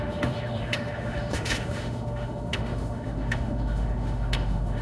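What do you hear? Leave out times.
Cable-driven movement of a Howard Miller Haverhill grandfather clock ticking.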